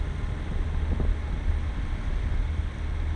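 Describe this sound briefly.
Car driving along a lane, heard from inside the car: steady engine and road noise with a heavy low rumble.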